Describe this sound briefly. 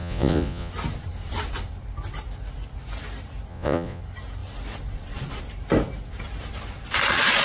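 Furniture parts being handled on a wooden tabletop: scattered sharp knocks and clicks of wooden pieces and small metal hardware, with a few bursts of cardboard and plastic-wrap rustling.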